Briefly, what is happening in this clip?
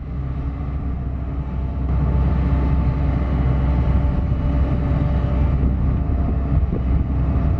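JCB JS210 NLC tracked excavator digging soil, its diesel engine running steadily under load.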